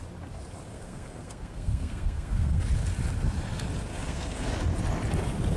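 Wind buffeting the microphone, getting louder about one and a half seconds in, with the scraping hiss of skis carving across groomed snow as the skier comes closer.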